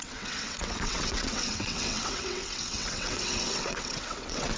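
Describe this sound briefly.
Mountain bike rolling fast over rocky singletrack, heard through a rider-mounted action camera: steady tyre and wind rumble with frequent sharp knocks and rattles as the wheels strike rocks.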